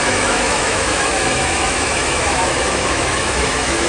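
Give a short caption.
Electric beard trimmer running steadily as it is worked through a beard, under a constant airy hiss.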